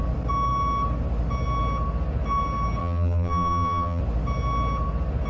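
Vehicle reversing alarm beeping steadily about once a second over a low, steady engine rumble.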